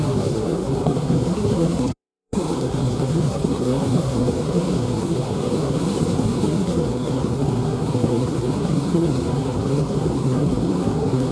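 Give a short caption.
Steady road noise inside a Renault ZOE electric car cruising at about 84 km/h through a rain squall: tyres on the wet road, with rain and wind on the body and no engine sound.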